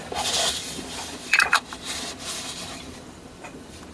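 Cotton-gloved hands handling a Sony SEL14TC teleconverter: soft rubbing of the gloves on the barrel, with a quick cluster of sharp clicks about one and a half seconds in.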